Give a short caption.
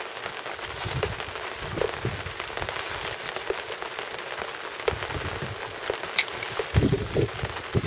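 Light rain pattering on a boat, a steady hiss with fine scattered ticks, under irregular low thumps.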